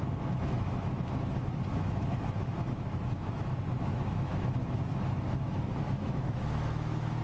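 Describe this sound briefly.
Cessna 170's six-cylinder Continental engine and propeller heard from inside the cockpit through a sandbar landing: a steady drone with airflow hiss.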